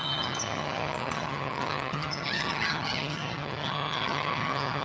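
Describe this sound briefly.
Volleyballs being served and struck in a large echoing sports hall, with sharp knocks.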